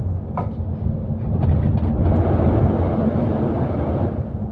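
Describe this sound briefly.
Double-decker bus on the move heard from the upper deck.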